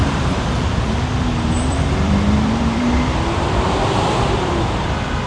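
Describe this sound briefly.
Road traffic.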